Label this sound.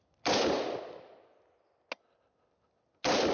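rifle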